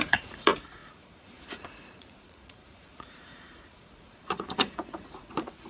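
Plastic parts of an Electrolux The Boss vacuum cleaner's bag compartment being handled and fitted, giving sharp clicks and knocks. There is a quick cluster of clicks in the first second, a few light ticks after it, and another cluster of clicks about four and a half seconds in.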